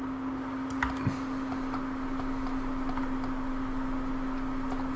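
Steady low hum over faint hiss, with a few soft computer mouse clicks about a second in and again near the end.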